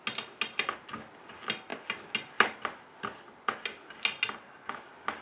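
Steel bowl pressing and tapping across hot nut-brittle mixture in a steel plate, leveling it: quick irregular metallic clinks, a few a second, each with a short ring.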